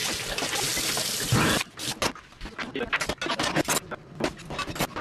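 Kitchen faucet running into a stainless sink while dishes are rinsed, shutting off after about two seconds. Scattered clinks and knocks of dishes and the dishwasher rack follow.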